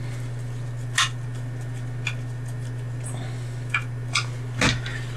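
Small screwdriver driving a tiny screw into a plastic model car seat: a few light, scattered clicks. Near the end come two louder knocks as the seat is laid down on the cutting mat.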